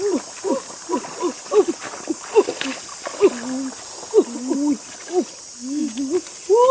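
Women's voices talking in short rising-and-falling syllables, over a steady high hiss.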